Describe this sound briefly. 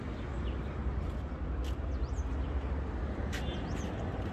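City street ambience.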